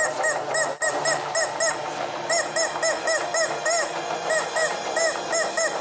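Rubber chicken squeak toy squeezed in quick runs of short honks, each rising and falling in pitch, a few a second, with a brief pause about two seconds in. The irregular, speech-like rhythm stands in for a voice speaking the subtitled line.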